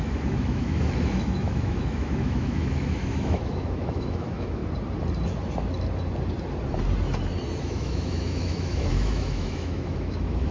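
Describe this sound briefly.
Steady low rumble of city street traffic.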